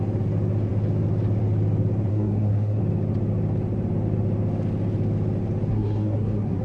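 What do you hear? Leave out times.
The Garinko-go icebreaker's engines running with a steady low drone, heard from the stern deck along with the churning rush of the ship's wake.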